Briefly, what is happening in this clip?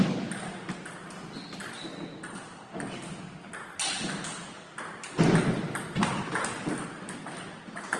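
Table tennis ball clicking against paddles and the table in quick, irregular strokes during rallies.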